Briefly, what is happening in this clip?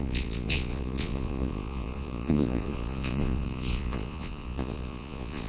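Passenger train carriage in motion, heard from by the door: a steady low running rumble with a handful of sharp clunks and clicks from the carriage and running gear.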